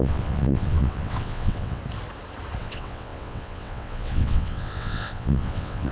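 Wind buffeting the camera microphone outdoors: an uneven low rumble in gusts, stronger near the start and again near the end, easing off in the middle.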